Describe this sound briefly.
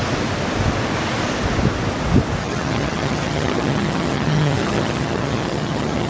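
Steady rush of ocean surf breaking and washing over a rocky point.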